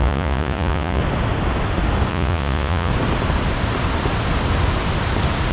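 Steady rushing of water from a rain-swollen monsoon waterfall close by, mixed with falling rain.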